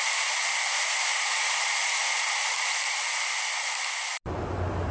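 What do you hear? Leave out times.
In-flight noise aboard a KC-135 Stratotanker during aerial refuelling: a steady high hiss with no low end.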